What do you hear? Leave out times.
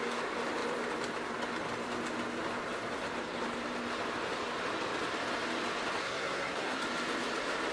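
K-Line 3-rail O-gauge Alco diesel model train running on the track.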